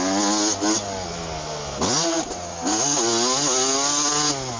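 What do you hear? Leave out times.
Suzuki RM 250 single-cylinder two-stroke motocross engine revving hard and dropping off again and again, its pitch climbing through each gear and falling when the throttle is shut, with several sudden cut-offs.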